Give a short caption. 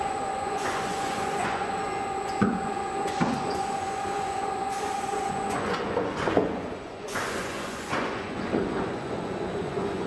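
FARBAL FM5D automatic film wrapping machine running.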